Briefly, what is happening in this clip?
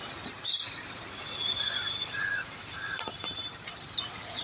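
Birds chirping and calling over a steady outdoor background hiss.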